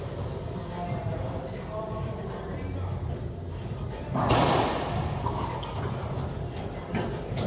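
Racquetball serve: the racquet hits the ball with one loud, sharp crack about four seconds in, ringing in the enclosed court, followed near the end by a few fainter knocks of the ball off the walls and floor. A steady high-pitched whine and a low hum run underneath.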